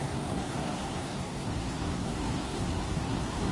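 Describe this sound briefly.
Dam release: water jetting from a concrete dam's outlet into the churning stilling basin below, a loud, steady rush.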